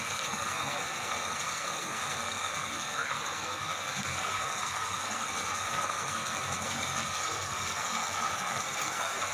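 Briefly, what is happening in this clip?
Busy street ambience: indistinct voices of people talking nearby over a steady hum of traffic.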